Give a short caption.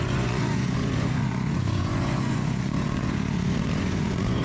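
Pit bike engines revving up and down while riding, the pitch rising and falling again and again.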